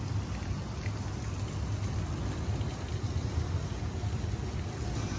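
Steady outdoor noise: a fluctuating low rumble with an even hiss above it and no distinct events.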